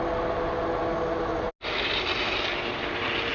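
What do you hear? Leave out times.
Super73 RX electric bike riding on pavement: a steady whine of several tones over wind and road noise.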